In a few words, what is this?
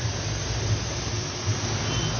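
hiss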